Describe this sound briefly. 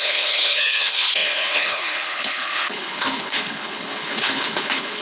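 Industrial thickness planer cutting a board.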